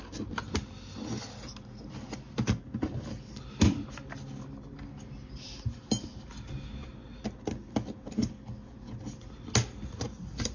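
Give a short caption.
Irregular clicks and light metallic taps as the metal bracket and a small screwdriver are worked against the aluminium case of an Apple USB SuperDrive.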